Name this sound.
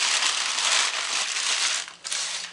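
paper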